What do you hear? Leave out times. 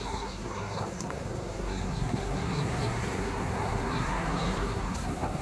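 Birds calling: rows of short, repeated high chirps over lower clucking notes at changing pitches, with a few faint clicks.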